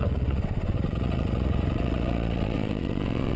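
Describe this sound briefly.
Motorcycle engine and wind rush heard from a camera mounted on the bike.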